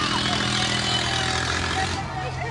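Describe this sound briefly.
Fairground noise heard from a moving ride cabin.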